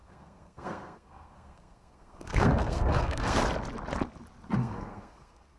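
Whitewater splashing and rushing around a bodyboard being paddled through foam: short splashes about once a second, then a loud rush of churning water for nearly two seconds in the middle, and one more splash near the end.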